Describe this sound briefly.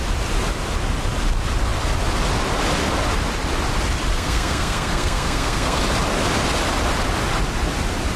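Ocean surf breaking on a beach.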